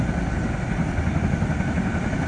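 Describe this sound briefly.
Boeing CH-47F Chinook's twin turboshaft engines idling: a steady turbine whine over a low rumble.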